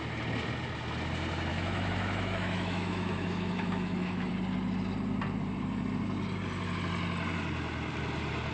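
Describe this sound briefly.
Heavy diesel engines of a backhoe loader and a farm tractor running steadily.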